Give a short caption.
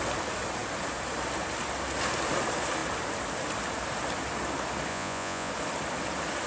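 Fast river water rushing over a shallow whitewater rapid: a steady, even wash.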